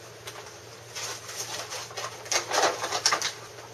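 Plastic toy packaging handled and rustled, with a few sharp clicks and crinkles in two short spells.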